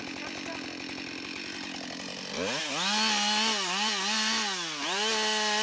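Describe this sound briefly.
Husqvarna 572XP two-stroke chainsaw idling.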